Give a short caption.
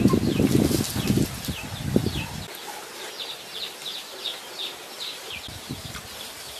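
Small birds chirping in quick runs of short, falling notes.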